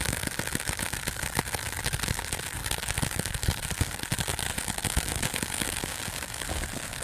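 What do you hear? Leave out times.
Sped-up ASMR tapping and scratching of fingers and fingernails on a small deck of cards and a folded piece of card: a dense, fast crackle of clicks with no pause.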